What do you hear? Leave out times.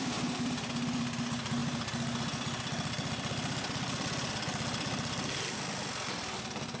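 Freshly rebuilt Briggs & Stratton 5 hp single-cylinder flathead engine with an exhaust header, running on its first test fire after the rebuild.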